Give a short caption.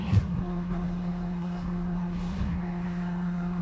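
JR West 223 series 3000 electric train standing at the platform, giving off a steady electrical hum with several even tones.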